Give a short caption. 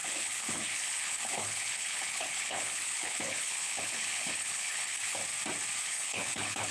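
Chicken and potato curry sizzling steadily in a frying pan as the base of a biryani. Scattered clicks and knocks of a spoon against the pan and pot are heard while half-cooked rice is layered over it.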